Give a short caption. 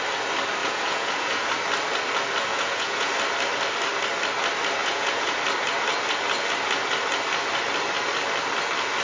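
Small hot-air Stirling engine running steadily, its pistons and rod linkage knocking in a fast, even rhythm, over the steady hiss of the blowtorch that heats it.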